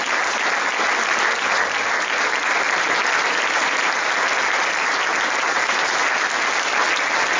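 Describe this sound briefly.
Audience applauding steadily after a percussion ensemble's performance, a dense, even clapping from a full hall.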